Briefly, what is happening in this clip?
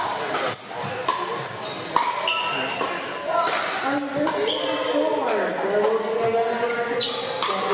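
Pickleball paddles striking plastic balls, many sharp pops from several courts at once, echoing in a large gym hall over the chatter of players' voices.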